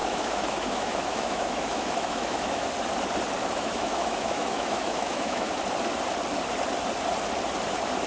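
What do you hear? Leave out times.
Pond water rushing steadily through a breach raked open in a beaver dam, the pond draining out.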